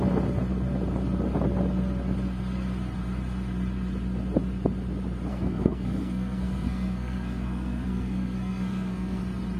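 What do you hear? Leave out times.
Heavy diesel engine of an L&T Poclain 300 tracked excavator running steadily.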